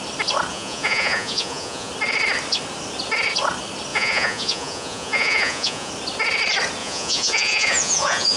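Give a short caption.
Pond frogs calling.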